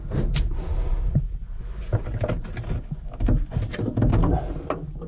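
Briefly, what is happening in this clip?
A stiff old wooden drawer-front or panel being tugged open by its rusty iron handle: a series of sharp wooden knocks and rattles over dragging, scraping wood.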